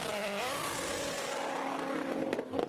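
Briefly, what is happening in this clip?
Car engine launching hard on a quarter-mile drag run: a steady low note.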